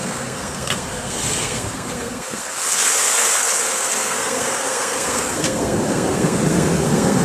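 Honey bees buzzing from a disturbed colony, many in flight around opened comb, growing louder about two and a half seconds in.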